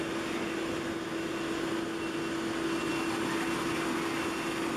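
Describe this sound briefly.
Fire tanker trucks running, with a steady hum throughout, while water gushes out of a tanker's dump chute into a portable drop tank with a heavy rushing noise.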